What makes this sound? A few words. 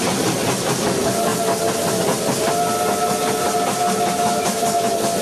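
steam locomotive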